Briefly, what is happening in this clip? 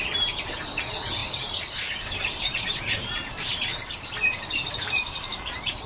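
Caged finches, among them a European goldfinch, singing: a dense, unbroken run of rapid high twittering chirps and trills.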